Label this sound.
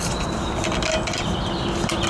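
bird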